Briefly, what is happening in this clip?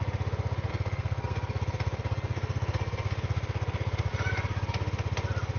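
A Yamaha Mio scooter's small single-cylinder four-stroke engine runs steadily just after its carburetor has been reassembled, now without fuel leaking from the overflow hose.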